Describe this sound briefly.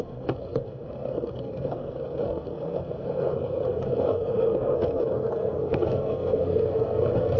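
Wind and tyre noise on a bicycle-mounted camera as the bike pulls away from a stop.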